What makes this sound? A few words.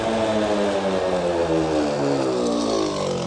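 scooter engine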